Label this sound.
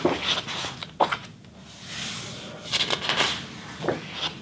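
book pages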